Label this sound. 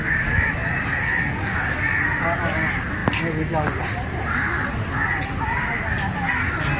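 bird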